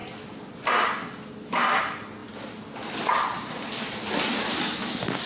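A bike helmet's box and packaging being handled on a stone countertop: two sharp knocks about a second apart, then a rustle of packaging in the last couple of seconds.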